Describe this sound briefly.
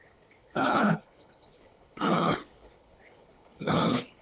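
Animal calls repeated at a steady pace.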